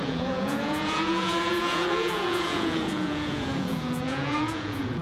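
Car engines on the street, their pitch rising and falling slowly as they accelerate and pass, with two engine tones crossing near the middle.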